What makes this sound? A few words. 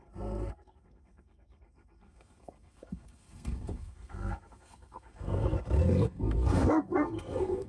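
dog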